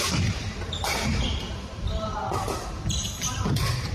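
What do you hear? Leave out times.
Badminton play in a large echoing hall: a few sharp racket-on-shuttlecock hits and quick sneaker squeaks on the court floor, over a low steady hum of the hall.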